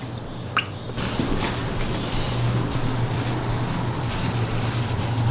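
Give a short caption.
Water dripping and splashing in a plastic bath tub as a wet Yorkshire terrier puppy is bathed. Short scattered drips and splashes come first.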